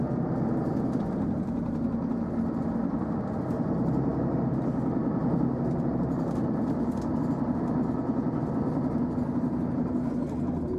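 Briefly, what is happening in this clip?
Metro-Scania bus's engine and drivetrain running under way, heard from inside the passenger saloon.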